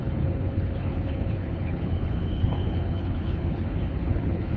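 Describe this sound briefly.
Harbour ambience: a steady low rumble.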